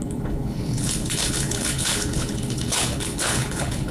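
A 1998 Score football card pack being torn open and its foil wrapper crinkled by hand. It is a run of crackling rustles starting about a second in, loudest twice near the middle.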